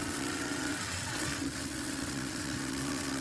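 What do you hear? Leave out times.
BMW GS motorcycle engine running under way, heard from on board.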